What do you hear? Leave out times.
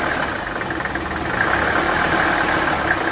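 Mercedes-Benz 300 turbo diesel's five-cylinder engine cold-started.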